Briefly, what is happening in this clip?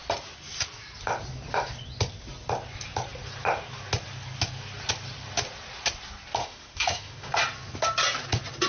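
A long wooden pestle pounding yellow paste in a mortar.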